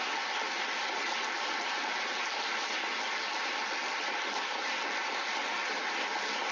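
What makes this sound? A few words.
applause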